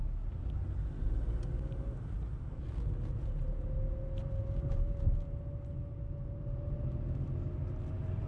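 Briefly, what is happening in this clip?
A car driving along a city street, heard from inside the cabin: steady low road and engine rumble.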